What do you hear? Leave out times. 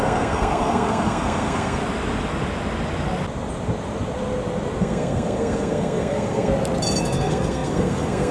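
Tram running on its rails: a steady rumble with a whine that rises and falls.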